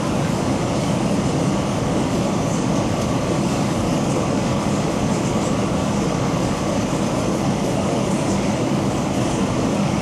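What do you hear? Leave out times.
Steady cabin noise inside a Boeing 787-9 on approach, heard from a window seat beside the wing: the drone of its GEnx-1B turbofan engines and the rush of air over the fuselage, unchanging throughout.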